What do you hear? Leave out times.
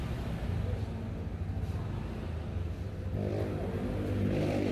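Road traffic of cars and motorcycles passing close by.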